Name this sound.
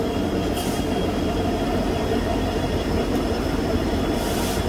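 train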